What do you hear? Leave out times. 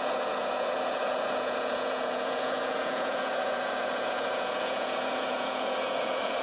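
Radio-controlled Liebherr 970 excavator model running: a steady mechanical hum with a high whine from its motors as it works.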